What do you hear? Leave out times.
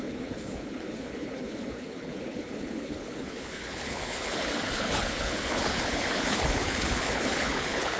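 Wind on the microphone with a few faint clicks of stones being handled.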